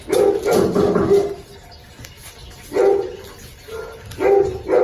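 Puppies yapping in short high calls: a quick run in the first second and a half, a single yap about three seconds in, and a few more close together near the end.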